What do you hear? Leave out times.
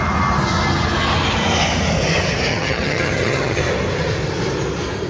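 An airplane flying over.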